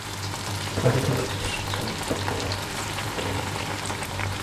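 Bread slices deep-frying in very hot oil in a steel kadhai, sizzling and crackling steadily while a perforated skimmer stirs and turns them.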